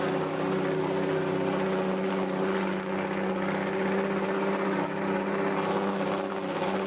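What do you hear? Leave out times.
Vehicle engine running at a steady drone, with tyre and wind noise, while driving downhill on a mountain road.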